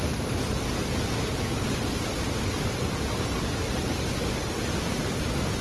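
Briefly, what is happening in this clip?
Waterfall pouring over rock into a churning plunge pool: a loud, steady rush of falling water.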